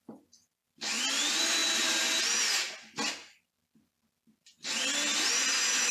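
Ryobi cordless drill with a 3/16 bit drilling two holes into a bathroom wall: two runs of about two seconds each, the motor whine climbing as each run starts, with a short click between them.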